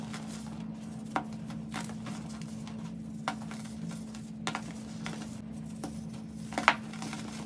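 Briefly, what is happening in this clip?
Hands crushing moulded blocks of compressed baking soda: a run of crisp crunches and crackles as the blocks crumble into powder, with scattered sharper cracks.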